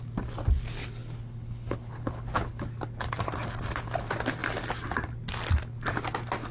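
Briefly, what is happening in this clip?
Foil-wrapped trading-card packs being handled and torn open, the wrappers crinkling and tearing, with scattered clicks and taps of packs and cards on the table.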